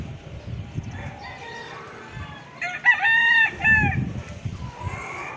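Rooster crowing: one loud crow in several linked parts about two and a half seconds in, with fainter crowing before and after it and a few low thuds.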